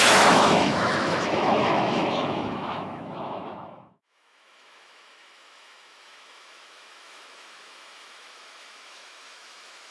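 A loud rush of noise starts sharply and fades over about four seconds, then cuts off. After a short pause, ocean surf washes steadily and faintly.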